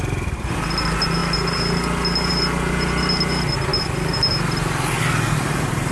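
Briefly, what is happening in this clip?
Motorcycle engine running under the rider as it rides along.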